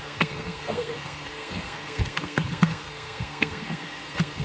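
Pliers clicking and tapping on small metal parts at the carbon-brush end of a jacuzzi blower motor, in irregular light ticks over a steady low hum.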